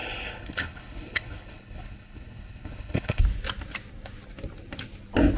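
Sharp scissors snipping off excess copper braid from coax cable: a few faint, scattered snips and clicks, with a louder bump near the end.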